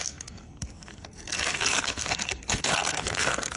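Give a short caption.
Foil wrapper of a Pokémon booster pack crinkling and tearing as it is ripped open by hand.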